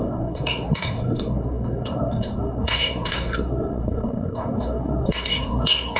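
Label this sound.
plate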